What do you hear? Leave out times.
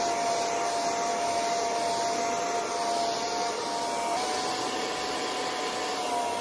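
Handheld hair dryer with a comb nozzle running steadily, blowing on hair: an even rushing of air with a steady whine.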